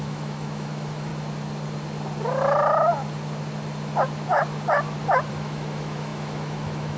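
A wild turkey gobbler gobbling once, a rolling, rattling call of under a second. Soon after come four short, sharp turkey calls in an even series.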